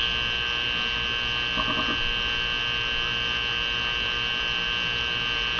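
Steady electrical mains hum with a fixed high whine. Near the end comes one sharp click from the single-stage reloading press, with a short ring after it.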